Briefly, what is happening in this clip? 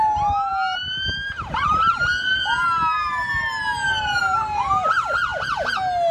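Several police sirens sounding at once in short whoops and falling wails that overlap.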